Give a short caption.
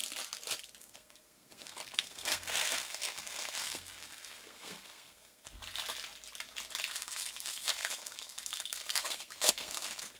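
Wrappers of 2018 Bowman Draft trading-card packs crinkling and tearing as the packs are ripped open, in bursts with short pauses and a few sharp snaps.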